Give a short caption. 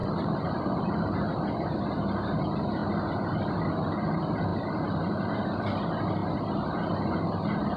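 Steady low hum and rumble that runs on without change.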